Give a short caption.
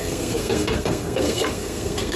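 Metal spatula scraping and clanking against a wok while noodles are stir-fried and tossed, with sizzling over a steady low rush.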